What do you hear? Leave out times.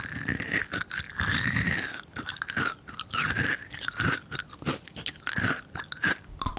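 Close-miked crunching and chewing of kohakutou, Japanese crystallised jelly candy: the crisp sugar crust cracks in many sharp crunches, bite after bite.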